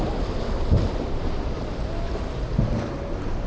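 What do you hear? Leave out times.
Choppy surf splashing and churning, with wind buffeting the microphone. Under it runs the steady drone of a ZAR 85 SL rigid inflatable boat's twin outboard motors as it pushes through the rough inlet waves.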